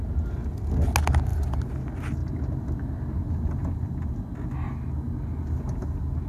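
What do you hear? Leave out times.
Steady low rumble of a car driving, heard from inside the cabin.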